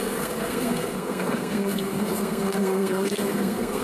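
Buckfast honeybees buzzing faintly over an open hive, a low steady hum. A couple of faint clicks from the hive tool on the wooden frames come in the second half.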